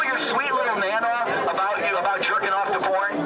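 Speech: a man talking through a handheld microphone and portable loudspeaker, with other voices overlapping.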